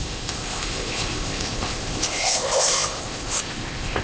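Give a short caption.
Mixed leafy greens frying in oil in a kadai with a steady sizzle, while a spatula scrapes and taps against the pan at irregular moments as the greens are stirred. The greens are being fried down until dry.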